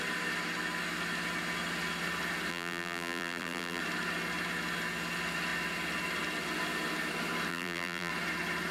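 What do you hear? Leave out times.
Clausing vertical milling machine running steadily, its spindle turning a center drill that spot-drills holes in an aluminium ring.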